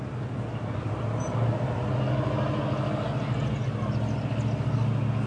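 Road traffic passing close by: the low, steady running of a motor vehicle's engine, growing louder about a second in and staying loud.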